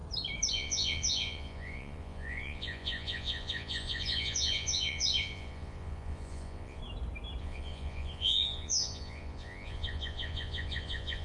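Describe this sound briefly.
Several songbirds singing, with rapid repeated trills and short falling whistles that overlap one another, over a steady low rumble.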